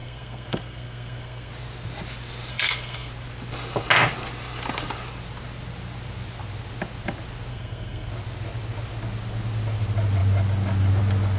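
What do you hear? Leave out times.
Hand tools handled on a wooden workbench: a couple of soft clicks.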